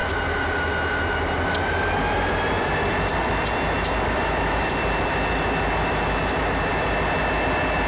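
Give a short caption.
Union Pacific diesel locomotive running steadily.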